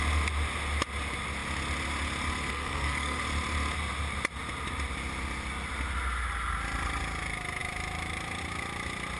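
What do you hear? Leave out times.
Go-kart engine running at speed, heard onboard from the driver's seat, its pitch and loudness shifting with the throttle.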